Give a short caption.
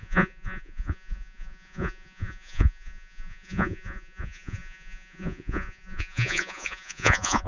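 Water sloshing against an underwater camera, with frequent sharp knocks and bumps on its housing.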